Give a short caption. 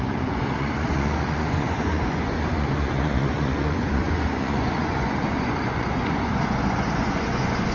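Road traffic: cars and trucks driving through an intersection with steady engine and tyre noise.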